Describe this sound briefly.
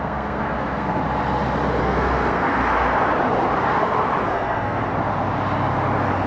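Steady road traffic with lorries and cars passing one after another: tyre noise and diesel engine hum, swelling a little as each heavy vehicle goes by.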